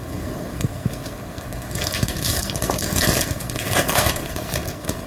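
Foil wrapper of a 2017 Phoenix football card pack being torn open and crinkled by hand: a flurry of crackling rips starting about two seconds in and lasting about three seconds.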